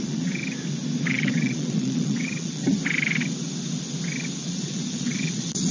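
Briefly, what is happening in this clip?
A nestling songbird's begging calls.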